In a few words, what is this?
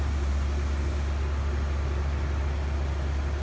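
engine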